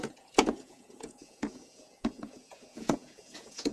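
Irregular light clicks and taps, about five of them, from hands and a screwdriver handling the wiring inside a CRT television's chassis.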